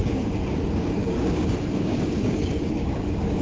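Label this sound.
electric train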